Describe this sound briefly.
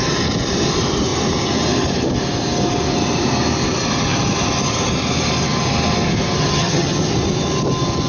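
Steady, loud turbine whine and rumble from a parked Dash 8 Q300 (DHC-8-315Q) turboprop airliner, with a few constant high tones over a dense noise.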